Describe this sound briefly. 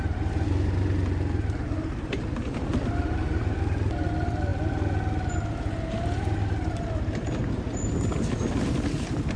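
ATV engine running under way on a dirt trail, its revs rising and falling again and again as the throttle is worked, with a few brief knocks from the quad.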